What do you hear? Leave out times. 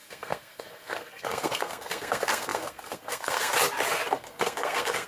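Cardboard and plastic Funko Pop box packaging being opened and handled.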